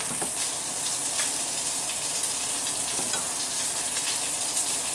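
Breaded fish pieces frying in hot oil in a pan, a steady sizzle, with a few light knocks of a wooden spoon scooping rice from a pot.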